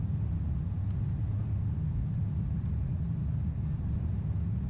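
Cabin noise of a four-engined Boeing 747 climbing out after takeoff, heard at a window seat over the wing: engines at climb power and rushing air make a steady, even, deep rumble.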